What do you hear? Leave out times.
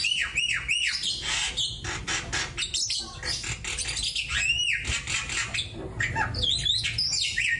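Lovebirds chattering.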